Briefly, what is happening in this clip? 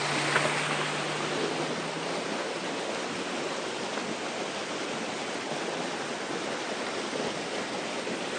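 Floodwater rushing across a street in torrential rain: a steady sound of flowing water.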